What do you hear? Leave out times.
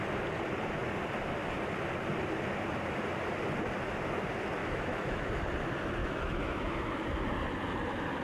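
River rapids rushing over rocks: a steady, loud rush of white water.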